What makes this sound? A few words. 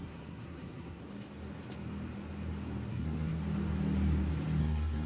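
vehicle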